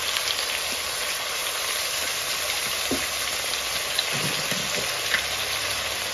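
Fried chicken pieces, sliced onions and ginger-garlic paste sizzling in hot mustard oil in a kadai: a steady hiss with scattered small crackles.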